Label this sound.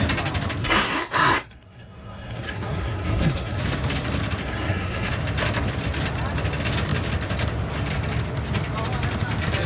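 bus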